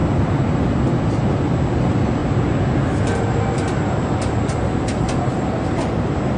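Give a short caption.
Steady machinery noise of a car assembly hall, with a faint high whine.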